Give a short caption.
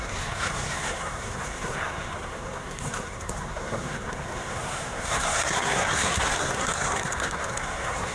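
A clear plastic bag of water with freshly trapped small fish being handled: water sloshing and plastic rustling.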